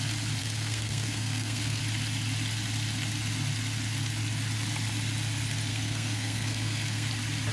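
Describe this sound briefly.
Chicken livers sizzling in a hot oiled grill pan as they are laid in, over the steady hum of a kitchen extractor hood.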